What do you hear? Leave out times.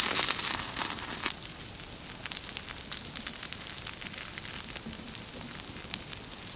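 Wood fire crackling and chicken hearts sizzling on a hot stone slab.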